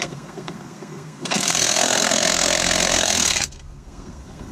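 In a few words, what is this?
power drill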